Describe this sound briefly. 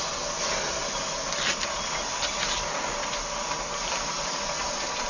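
Steady hiss of water running while a newly installed water heater tank fills, with a few faint clicks of a paper label being peeled and handled.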